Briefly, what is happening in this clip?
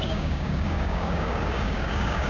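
Steady low background rumble with a faint hiss, with no distinct events.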